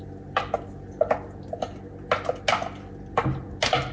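Blender jar knocking and clinking against the gumbo pot while thick puréed greens are poured out of it into the pot: a string of irregular short knocks, busier and louder in the second half.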